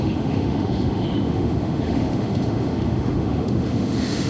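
Steady low rush of flowing water, with a few short bird chirps in the first second.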